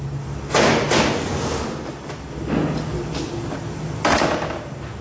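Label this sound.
hand tools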